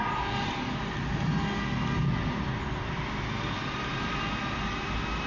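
Steady machine hum from a CNC router, with a faint high whine from its axis motors that rises and falls as the gantry is jogged into position to set the zero point. There are two brief louder low swells at about one and a half and two seconds in.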